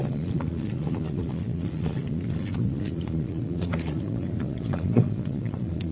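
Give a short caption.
Steady low water noise around a small outrigger fishing canoe, with a few light knocks and clicks from the boat and gear.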